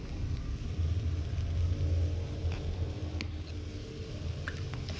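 Food cooking on a stove: a steady low rumble with faint sizzling, broken by one sharp tap about three and a half seconds in and a few lighter ticks near the end.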